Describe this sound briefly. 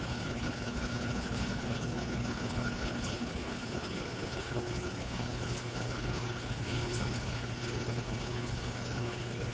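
A steady machine hum with a constant low drone and a faint higher whine.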